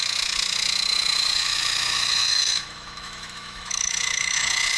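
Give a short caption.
Electric motor spinning a Scotch-Brite deburring wheel.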